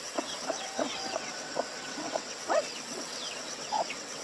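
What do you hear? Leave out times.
A brood of young poultry peeping: many short, high, falling peeps in quick succession, over a steady high buzz of insects.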